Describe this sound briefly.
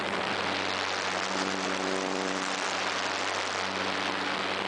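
Wind rushing over the onboard camera's microphone on a Slow Stick electric RC plane in flight, with the steady hum of the motor and propeller underneath.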